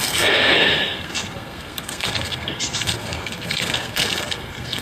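Rustling of a long rose cane and its leaves as it is handled and bent, with a short swish about half a second in, then a few faint scattered clicks.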